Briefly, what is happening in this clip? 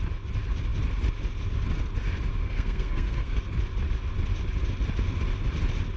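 Suzuki GSF1250S Bandit's inline-four engine running at a steady highway cruise under a constant heavy rush of wind and road noise.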